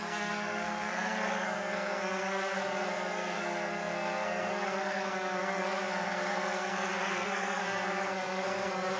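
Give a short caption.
DJI Phantom 3 Professional quadcopter's four motors and propellers hovering: a steady buzzing whine of several close pitches that waver slightly against each other.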